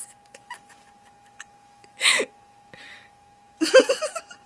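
A girl giggling: a short breathy laugh about two seconds in and a burst of giggles near the end.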